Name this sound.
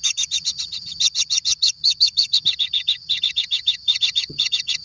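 bird chicks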